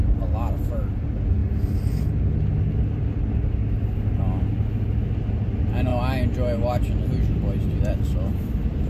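Steady low road and engine rumble inside a moving truck's cab, with a man's voice talking over it in short stretches.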